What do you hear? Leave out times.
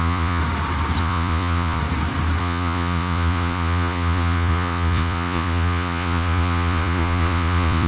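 Heavy earthmoving machine's diesel engine running steadily under load, a low drone with a fainter whine that slowly rises and falls.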